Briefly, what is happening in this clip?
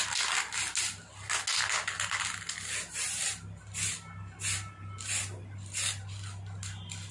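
Aerosol spray can sprayed onto the fan blades in a string of short hissing bursts, with a low steady hum underneath.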